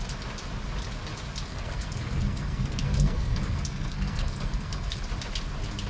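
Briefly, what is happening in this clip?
Heavy rain pouring down steadily and pattering on hard surfaces, with many sharp drop ticks.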